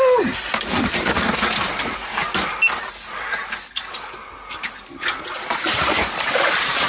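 Spinning reel being cranked to reel in a hooked fish, whirring and clicking unevenly, with rustling and small knocks around it.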